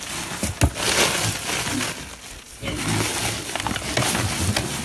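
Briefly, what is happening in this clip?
Woven plastic feed sacks rustling as dry feed meal (corn grits, wheat flour, soybean meal) is poured from them into a plastic trough, a steady hiss and rustle with a few sharp clicks and knocks along the way.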